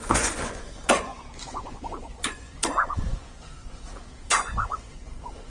Sound effects > Objects / House appliances
Junkyard Foley and FX Percs (Metal, Clanks, Scrapes, Bangs, Scrap, and Machines) 156
Recording from the local Junkyard in Arcata, CA. Metallic bangs and clanks with machines running and some employees yelling in the distance. Garbage, Trash, dumping, and purposefully using various bits of metal to bop and clang eachother. Tubes, grates, bins, tanks etc.Recorded with my Tascam DR-05 Field Recorder and processed lightly with Reaper